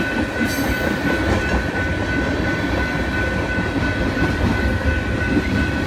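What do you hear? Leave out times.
Freight train of tank cars and covered hoppers rolling past at a grade crossing: a steady rumble and clatter of steel wheels on the rails.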